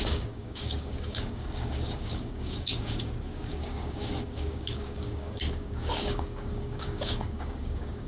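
Close-miked eating by hand: wet smacking and clicking of chewing, with fingers squishing and mixing cooked rice. Short irregular clicks come one after another, a few of them sharper than the rest.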